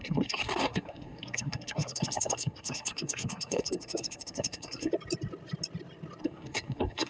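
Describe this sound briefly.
Hand tools on metal.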